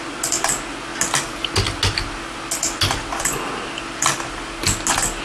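Computer keyboard keys and mouse buttons clicking, a dozen or so irregular, separate clicks over a faint steady hum.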